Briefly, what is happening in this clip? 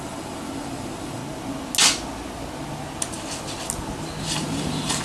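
Packaging handled by hand.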